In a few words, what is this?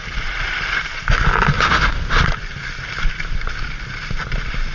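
skis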